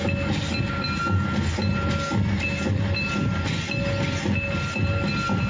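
Santal folk drums played by hand, beating a fast, even dance rhythm of several strokes a second. A high held tone breaks in and out over the drumming.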